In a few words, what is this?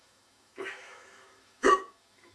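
hiccup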